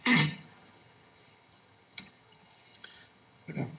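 A man coughs twice in quick succession, clearing his throat. A faint click follows about two seconds in.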